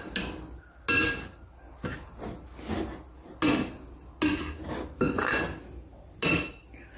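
Metal wire potato masher clinking and scraping against a glass mixing bowl as it works through a mashed potato mixture. About ten uneven knocks, each with a brief ring from the glass. The loudest come about a second in and near the end.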